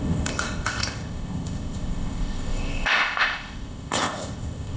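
A steel spoon clinking against a stainless steel mixing bowl a few times, then a louder clatter of kitchenware about three seconds in and another knock a second later.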